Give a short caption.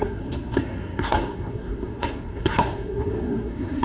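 A utensil tapping and scraping against a paper instant-noodle cup while noodles are stirred into their sauce: sharp, irregular clicks.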